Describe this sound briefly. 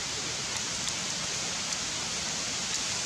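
Steady, even hiss of outdoor background noise, with a few faint brief ticks.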